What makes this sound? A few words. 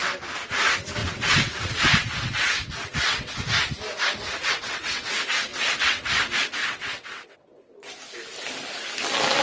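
broom scrubbing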